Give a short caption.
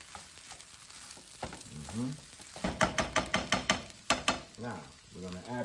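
Shrimp fried rice sizzling in a nonstick skillet while being constantly turned and flipped, with the utensils scraping and clicking against the pan.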